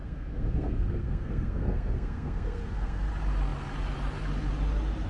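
Road traffic close by: a black cab drives past with a steady low engine hum and tyre noise over a constant low traffic rumble.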